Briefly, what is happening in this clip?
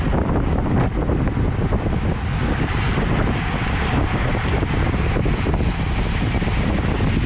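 Steady heavy wind rush buffeting an action-camera microphone on a road bike riding in a pack at about 26 mph.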